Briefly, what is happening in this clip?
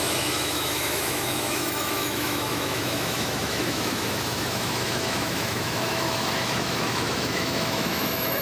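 Diesel-hauled freight train approaching and passing.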